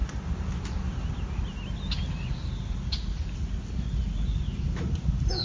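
Lakeside bird sounds: faint wavering chirps and a few sharp clicks, then a clear falling whistle near the end, over a steady low rumble.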